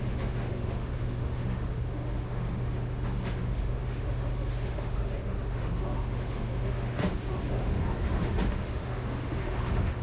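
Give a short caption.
Interior sound of a Singapore MRT train slowing along a station platform.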